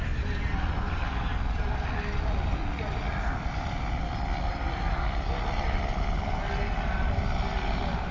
Silverstone Circuit, Towcester, UK - british motorcycle grand prix 2021 ... moto grand prix ...
moto grand prix qualifying two ... wellington straight ... dpa 4060s to Zoom H5 ...